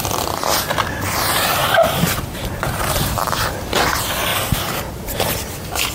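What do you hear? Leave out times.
Grout float scraping and swiping grout across mosaic pool tiles in short, faint strokes, pressing it into the joints.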